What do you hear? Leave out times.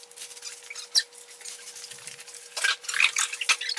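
Light clicks, taps and rustles of household objects being handled.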